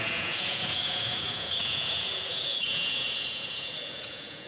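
A basketball being dribbled on a hardwood gym floor, with sneakers squeaking as the players move. There is a sharper knock a little before three seconds in, and voices are faint in the background.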